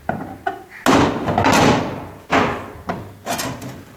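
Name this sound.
angle grinder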